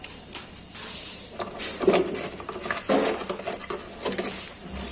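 Orange juice pouring from a carton into a glass tumbler, followed by a few short knocks as the juice carton is handled on the counter.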